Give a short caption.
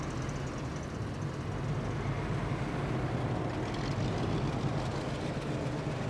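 Car engines running with a steady low drone under road and wind noise, heard from a moving car in traffic.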